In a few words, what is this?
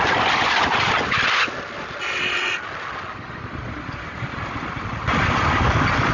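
vehicle horn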